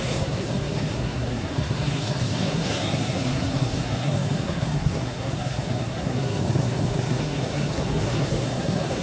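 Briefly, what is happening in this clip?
A steady, low rumble of outdoor background noise.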